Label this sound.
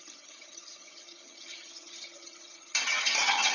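water tap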